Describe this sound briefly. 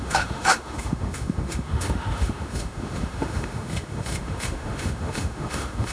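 Small hand tool scraping wet, slimy muck off the soil surface of a bonsai planting: an irregular run of sharp scratchy clicks mixed with low handling thuds.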